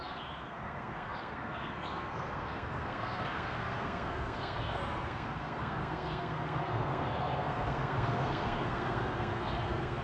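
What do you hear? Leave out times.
Steady wash of distant road traffic with small birds chirping briefly now and then.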